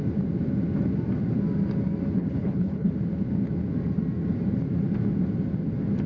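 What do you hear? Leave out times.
Steady cabin noise of a Boeing 737 climbing after takeoff: the jet engines and rushing airflow make a low, even drone, with a few faint steady tones above it.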